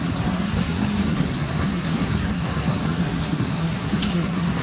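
A steady low machine hum runs throughout, with a constant drone in the low range.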